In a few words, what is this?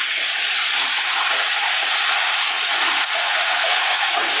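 frying food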